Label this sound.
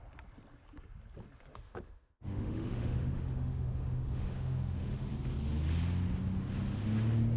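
personal watercraft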